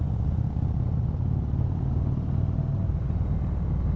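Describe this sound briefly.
Indian V-twin cruiser motorcycle engine running steadily while being ridden.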